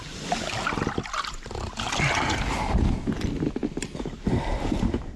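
Water sloshing and splashing beside an inflatable boat as a large pike is held in the river current to revive it before release, with one louder dull thump a little past the middle.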